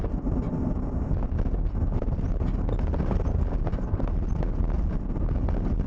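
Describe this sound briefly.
Road and engine noise inside a moving vehicle at cruising speed: a steady low rumble with a faint even drone and no change in speed.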